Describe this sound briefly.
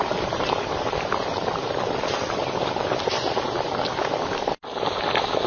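A metal steamer lid is set down on the pot with a sharp clank.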